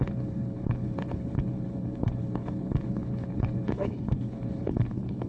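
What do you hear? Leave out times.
Playback noise of a Dictabelt telephone recording.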